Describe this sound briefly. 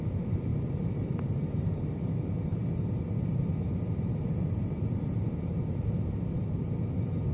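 Airliner cabin noise on descent: the steady, deep rush of jet engines and airflow heard from a seat over the wing.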